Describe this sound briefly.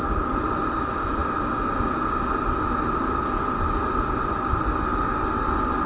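Steady hiss and low rumble from a live nest camera's microphone, with a constant high electrical whine running through it.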